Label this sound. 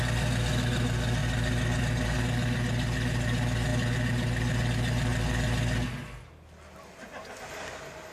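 car engine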